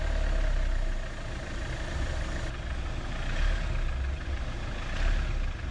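Class C motorhome's engine running steadily as the motorhome reverses slowly.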